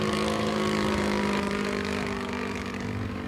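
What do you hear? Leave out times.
Engine and propeller of a 1:5 scale SAI KZ II model airplane running in flight.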